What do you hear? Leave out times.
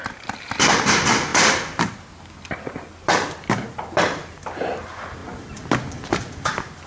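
Paintball markers firing single shots and short strings.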